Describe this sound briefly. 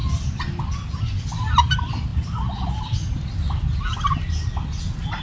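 Domestic turkeys giving many short, scattered calls while the tom treads the hen, a few of them louder, over a steady low rumble.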